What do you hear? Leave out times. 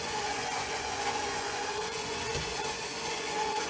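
Warn 3,000 lb ATV winch's electric motor and gear train whining steadily as it reels in cable under load, dragging a riding mower up into a pickup bed.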